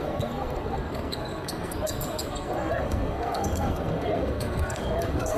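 Five-a-side football on a hard court: the ball being kicked, with many short, sharp high-pitched squeaks from players' shoes on the surface and players calling out to each other.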